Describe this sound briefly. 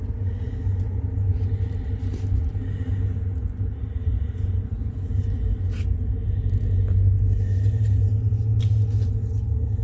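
A steady low rumble throughout.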